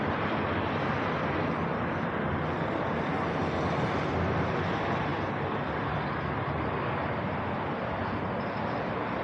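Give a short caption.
Steady road traffic noise: cars running on the adjacent multi-lane road.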